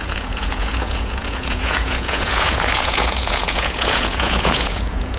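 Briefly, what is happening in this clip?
Plastic food packaging crinkling and crackling as a takeaway meal container is handled and opened, with a few sharper clicks along the way.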